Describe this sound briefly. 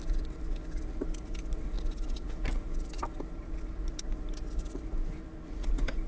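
Scattered small clicks and taps of fountain pen parts being handled as a Jinhao 100 Centennial is taken apart and its section and finials swapped: caps, barrels and sections knocking lightly against each other and against fingers.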